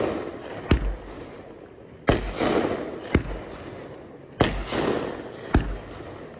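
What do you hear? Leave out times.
Aerial fireworks going off in a steady sequence.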